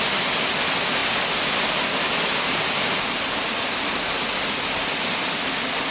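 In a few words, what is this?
waterfall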